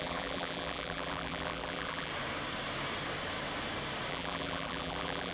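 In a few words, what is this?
traffic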